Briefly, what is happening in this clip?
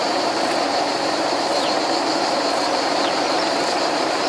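Steady rural outdoor ambience: a continuous high insect drone with frequent short bird chirps over it.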